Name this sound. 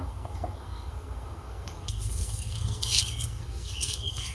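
leaves rustling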